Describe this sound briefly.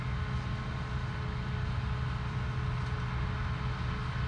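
Claas Lexion 430 combine harvester threshing rapeseed, its engine and threshing machinery running in a steady hum with several held tones.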